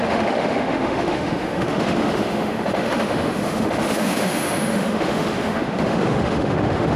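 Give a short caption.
Intermodal freight train rolling past, its steel wheels clattering over the rail joints in a steady run of clacks.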